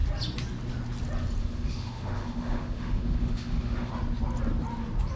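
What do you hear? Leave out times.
Street ambience in a narrow alley: a steady low engine hum that fades out and comes back several times, with short voices and calls over it.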